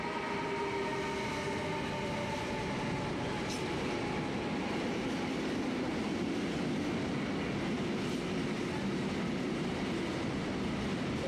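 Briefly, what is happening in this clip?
Freight train hauled by an E.494 electric locomotive passing through a station.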